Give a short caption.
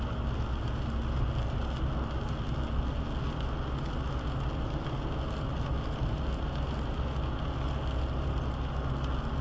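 Steady drone of a car driving on a wet highway, heard from inside the cabin: a low engine hum over the hiss of tyres on the wet road and rain.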